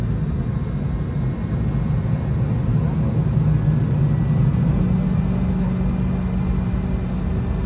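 Cabin noise of a Boeing 717-200 taxiing, its rear-mounted Rolls-Royce BR715 turbofans at idle: a steady low rumble, with a low hum growing stronger about halfway through.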